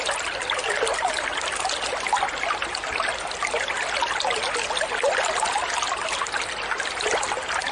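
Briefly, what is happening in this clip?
Aquarium aeration bubbling: a column of air bubbles rising from an airline and breaking at the water surface, a steady trickling made of many tiny pops.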